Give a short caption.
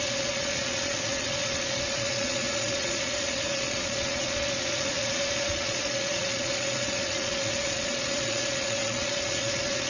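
Sandblasting cabinet's air blast gun hissing steadily as it frosts a mirror's glass through a stencil, with a steady high whine alongside.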